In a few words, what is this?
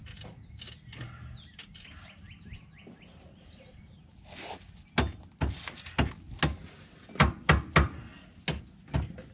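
hand tools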